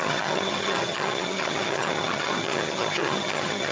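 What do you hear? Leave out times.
Bosch WAB28220 washing machine tumbling its wet laundry: a steady drum-motor hum with water sloshing and clothes knocking and thudding irregularly as the drum turns.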